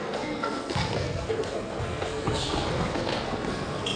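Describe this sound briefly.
Echoing gymnasium sound during a youth basketball game.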